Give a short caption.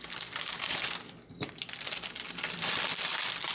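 Crinkling of a clear plastic clamshell food package, in repeated bursts with short pauses, as it is handled, opened and dessert shells are taken out.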